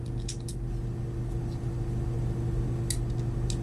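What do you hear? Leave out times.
Steady low machine hum, with about ten scattered small clicks and taps from hands handling 3D-printed plastic parts and a screw while fitting them with an Allen key.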